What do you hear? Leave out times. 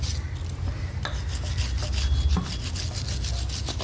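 Wire brush scrubbing dust and oily sludge off a Hindustan Ambassador engine block in repeated back-and-forth strokes.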